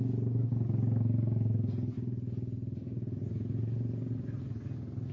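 A small engine running steadily with a low, even hum, a little louder for the first two seconds.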